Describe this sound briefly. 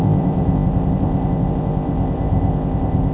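Steady low background rumble and hum with no distinct events.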